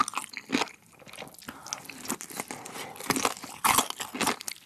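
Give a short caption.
Close-miked crunching and chewing of crispy, air-fried fried chicken dusted with seasoning powder, crackling bites and chews throughout.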